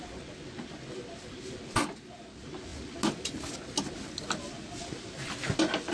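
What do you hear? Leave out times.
Scattered sharp metal clicks and taps from long-nose pliers twisting a wire tie around the tubing and bracket of a split-type aircon's outdoor unit.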